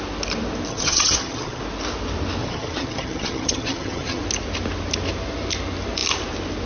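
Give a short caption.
A person chewing and biting food close to the microphone: wet mouth clicks and small crunches.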